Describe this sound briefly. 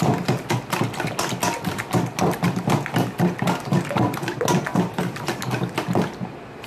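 Wire whisk beating eggs in a stainless steel mixing bowl: fast, continuous rattling clicks of metal wires against the metal bowl.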